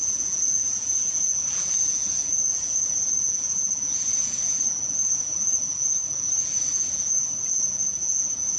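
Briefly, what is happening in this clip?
Crickets chirping: a steady high-pitched trill with a regular pulse.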